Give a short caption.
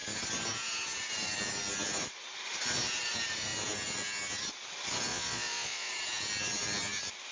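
Angle grinder with a flap disc grinding a steel knife blank, the disc running steadily against the metal.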